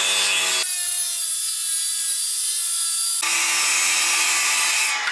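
Porter-Cable circular saw running with a steady whine, its blade buried in Formica-faced particleboard and drawn backwards through a cut lasting about two and a half seconds. It then runs free and winds down with a falling whine near the end.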